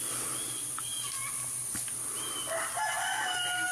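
A rooster crowing once, a long held call that starts a little under three seconds in, over faint background with a couple of light clicks.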